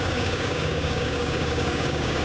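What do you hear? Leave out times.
Reading and Northern diesel locomotive approaching with a low, steady engine rumble that grows louder as it nears.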